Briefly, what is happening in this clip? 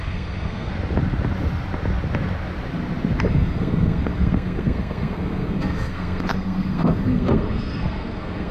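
Steady low hum with handling noises.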